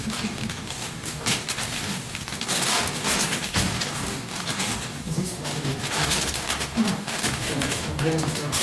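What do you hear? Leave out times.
Pink gift wrapping paper being ripped and crinkled by hands as a large box is unwrapped.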